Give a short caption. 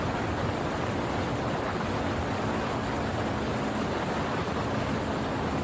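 Wind rushing over the microphone and tyre noise on gravel from a Can-Am Outlander XMR 1000 ATV riding at speed, its V-twin engine running steadily underneath with small rises and falls in pitch.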